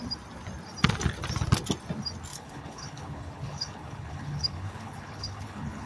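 Bicycle rolling on a street: a steady low road and wind rumble, with a burst of rattling clatter about a second in. A faint high squeak repeats about every half second throughout.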